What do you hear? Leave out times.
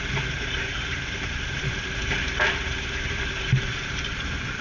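Snowmobile engine running.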